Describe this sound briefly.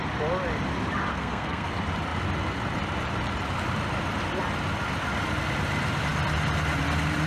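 Heavy fire-apparatus diesel engines running in street traffic.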